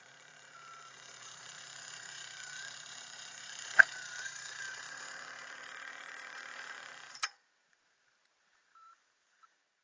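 Paramotor's small engine running at idle with a rattling mechanical noise and a sharp click about halfway through, then cutting off abruptly about seven seconds in as its air intake is blocked to stop it.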